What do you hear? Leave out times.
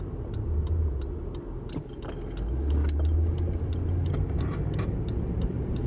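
Car engine and road rumble heard inside the cabin while driving.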